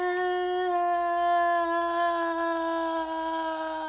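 A woman's long, drawn-out mock wail of dismay, one held note whose pitch sags slightly.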